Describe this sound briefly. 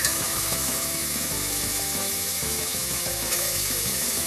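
Diced onion and carrot frying in oil in a metal pan.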